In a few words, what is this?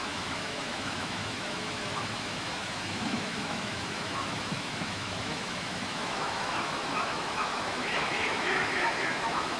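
ambient noise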